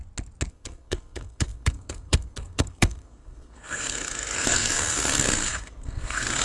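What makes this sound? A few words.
RC truck motor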